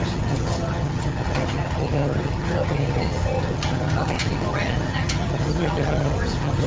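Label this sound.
crutches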